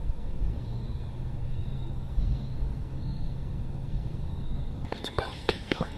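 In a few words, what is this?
whispering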